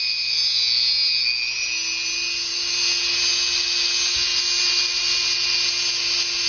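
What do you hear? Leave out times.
Dremel rotary tool with a cut-off wheel running continuously while cutting a resin pour stub off a model ejection seat. Its high whine dips in pitch each time the wheel is pressed into the resin and rises again when it is eased off, several times over.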